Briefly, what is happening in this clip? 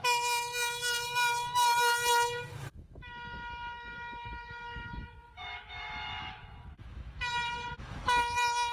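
Train horns sounding a long series of short and long blasts, each several notes together, from more than one train in turn.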